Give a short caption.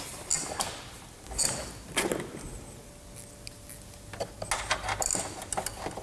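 Light, scattered clicks, taps and small metallic rattles of hand work on car wiring: a ground wire with a crimped ring terminal being routed and fitted to the battery earth post, and its 10mm nut refitted.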